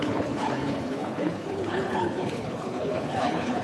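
Street ambience: indistinct voices of passers-by, with footsteps clicking on stone paving.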